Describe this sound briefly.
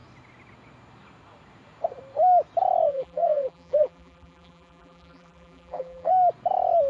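Spotted dove cooing.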